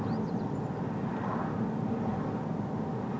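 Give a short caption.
Steady tyre road noise from Bridgestone Regno tyres on the road surface, heard inside a Toyota Corolla Touring Hybrid's cabin with the driver's window open a couple of centimetres.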